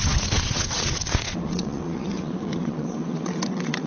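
Plastic snack-bar wrapper crinkling and crackling close to the microphone as it is handled and torn open. The sound is sharpest for the first second and a half, then turns into a duller rustle with scattered crackles, and it stops abruptly near the end.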